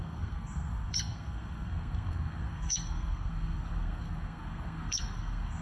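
A bird giving three sharp, high single-note calls, about two seconds apart, over a steady low rumble.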